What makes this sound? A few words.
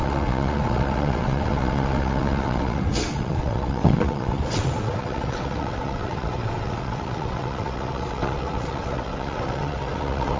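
truck engine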